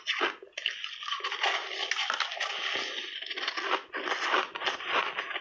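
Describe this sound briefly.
Close-miked biting and chewing of a block of crunchy snow ice soaked in berry juice: a rapid run of crisp crackling crunches.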